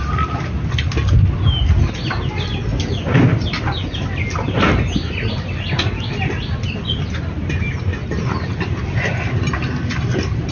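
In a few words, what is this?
rooster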